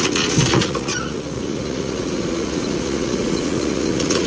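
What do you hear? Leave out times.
Kobelco SK220 crawler excavator's diesel engine running steadily on a trailer.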